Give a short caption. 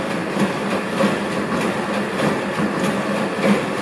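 ANYmal quadruped robot trotting in place: a steady hum from its electric joint actuators, with its feet tapping the floor in a quick, even rhythm.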